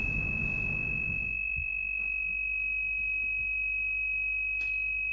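A steady, high-pitched pure tone held unbroken at one pitch, with no decay. The faint background hiss under it drops away about one and a half seconds in, and there is one faint click near the end.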